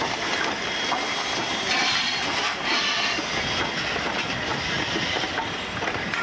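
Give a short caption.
W class 4-8-2 steam locomotive W934 passing close, hauling carriages: heavy exhaust beats and steam hiss as it comes up, with short hiss bursts.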